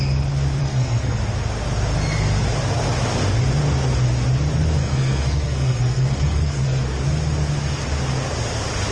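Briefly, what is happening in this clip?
4x4 engine running at low speed with a steady low drone, under a hiss of tyres rolling through water on the tunnel floor.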